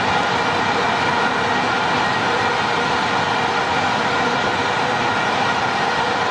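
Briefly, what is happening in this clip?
Stadium crowd noise with a steady drone of many horns blown together in the stands, unbroken throughout.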